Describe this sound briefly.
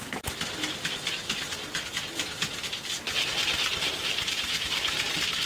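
Flour being sifted through a round metal-rimmed sieve into an aluminium bowl: a quick run of light taps and rattles as the sieve is shaken.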